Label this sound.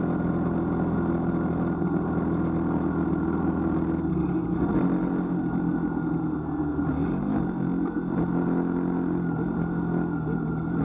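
motorcycle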